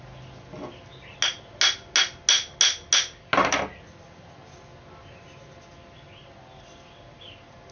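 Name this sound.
knife handle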